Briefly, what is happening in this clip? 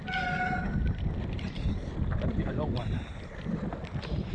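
Wind buffeting a helmet-mounted camera's microphone and a mountain bike rolling fast over a dirt trail, a continuous rough rumble with scattered sharp knocks from bumps.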